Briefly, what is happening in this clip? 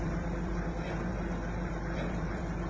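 Logsaw machine running: a steady mechanical hum over an even whir.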